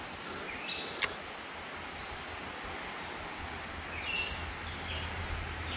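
Outdoor creek ambience: a steady background hiss with a few faint, short bird chirps and a single sharp click about a second in. A low rumble builds toward the end.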